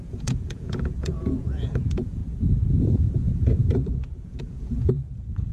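Steady low rumble of wind and water on a kayak-mounted camera, loudest in the middle, with scattered sharp clicks and knocks of rod-and-reel handling during a fight with a hooked redfish.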